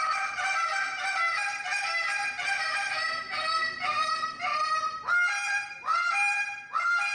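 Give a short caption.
Hand-blown goose call played in a contest routine.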